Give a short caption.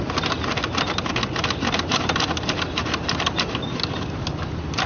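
Scattered light clicks and small metal taps from hand work at a scooter's gearbox oil screw as it is turned out, over a faint steady low hum.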